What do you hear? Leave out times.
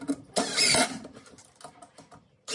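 Plywood panels being handled and fitted together on a workbench.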